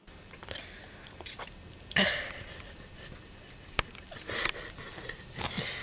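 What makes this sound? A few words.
child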